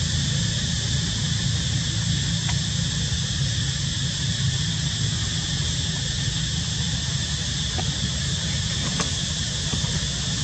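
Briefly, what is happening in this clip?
Steady outdoor ambience: a constant high-pitched insect drone over a low, steady rumble, with a few faint clicks.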